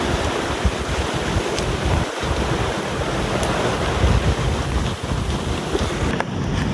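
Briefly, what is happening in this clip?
Wind gusting across the microphone over the steady wash of sea surf.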